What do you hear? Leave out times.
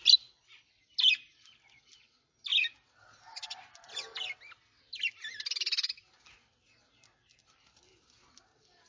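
Several budgerigars chirping and squawking in short, sharp calls.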